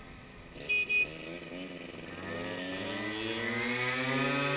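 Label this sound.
scooter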